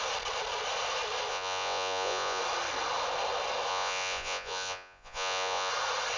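Shortwave static from a software-defined radio receiver demodulating upper sideband on the 20-metre amateur band: a steady hiss of band noise as the receiver is tuned down across the band. There are a couple of faint short tones, and the hiss cuts out for about half a second about four and a half seconds in.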